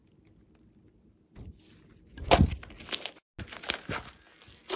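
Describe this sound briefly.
Thick glossy slime being stretched and squeezed by hand, crackling and popping in irregular clusters with short silent breaks.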